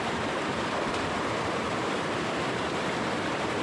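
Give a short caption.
Rushing water of a rocky mountain-river rapid, a steady, even wash of noise.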